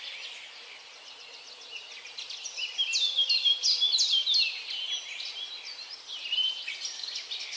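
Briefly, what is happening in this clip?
Birds singing.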